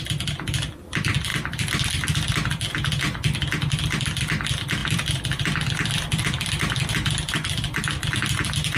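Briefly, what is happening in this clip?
Steady fast typing on a mechanical keyboard with lubed Cherry MX Brown Hyperglide tactile switches on an aluminum plate, O-ring mounted in an IU V1 prototype case, with GMK keycaps, recorded on an iPhone.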